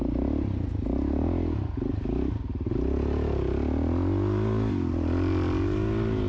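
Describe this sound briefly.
Dual-sport motorcycle engine running under way, heard from the bike itself.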